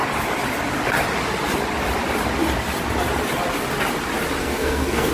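Low steady rumble of road traffic and ambient noise, heard from a stairwell going down into a pedestrian underpass. A single short click comes about a second in.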